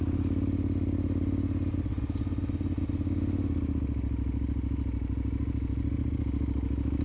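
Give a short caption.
Adventure motorcycle engine running steadily at low revs.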